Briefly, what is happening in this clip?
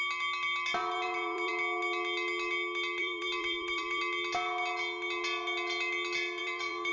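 Home-made Orthodox church bell set rung together.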